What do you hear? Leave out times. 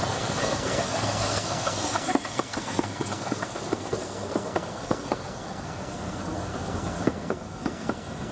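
Romney, Hythe & Dymchurch Railway No. 11 "Black Prince", a 1937 Krupp 4-6-2 miniature steam locomotive, running past along the platform with its coaches.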